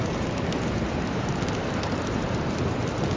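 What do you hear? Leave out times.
Steady, even rushing noise, heaviest in the low range, with no tune, beat or voice: the ambient noise bed of a chakra-balancing meditation track.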